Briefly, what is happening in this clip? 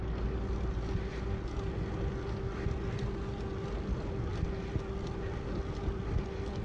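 Wind rushing over a bicycle-mounted action camera's microphone while riding, with a faint steady hum from the bicycle's tyres rolling on the path.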